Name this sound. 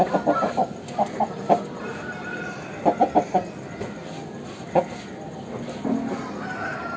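rooster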